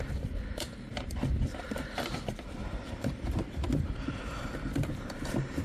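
Irregular plastic clicks and knocks as the plastic lid of a BMW E90's air filter housing is handled and lifted, heard over a low steady rumble.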